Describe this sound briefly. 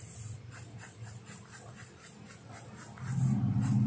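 Blue coloured pencil shading on paper over a clipboard in quick short strokes, a soft fast scratching.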